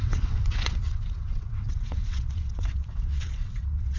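Footsteps crunching through dry leaf litter and twigs on a woodland floor, a quick irregular crackle, over a steady low rumble.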